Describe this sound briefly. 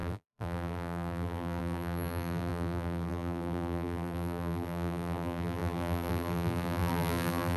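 Road traffic: vehicles passing by over a steady engine hum and road noise.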